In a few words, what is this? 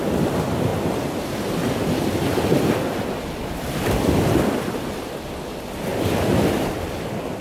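water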